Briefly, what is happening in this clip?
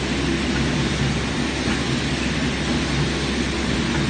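Automatic bag-on-valve aerosol filling and crimping line running: a steady low machine hum under a constant, even hiss.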